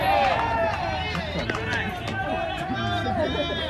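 Several raised voices calling out over one another, loudest in the first second.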